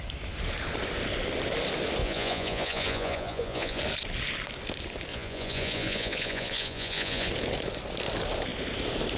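Waterproof jacket and heather rustling and crackling as a hunter crawls low through the heather. Two sharp knocks come a little over a second apart, about a third of the way in.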